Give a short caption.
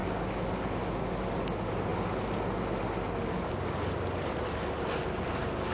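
Water taxi's engine running steadily under way, with water rushing along the hull.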